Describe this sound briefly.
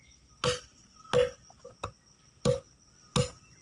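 Machete (bolo) chopping a wooden branch.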